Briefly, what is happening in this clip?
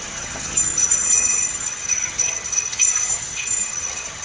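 Small bells on a decorated ceremonial bull jingling in scattered light pings as it walks, over a low steady rumble.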